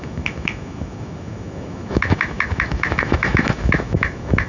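Key-press clicks of a phone's touchscreen keyboard as a message is typed: two clicks about half a second in, then a quick run of about a dozen from about two seconds in.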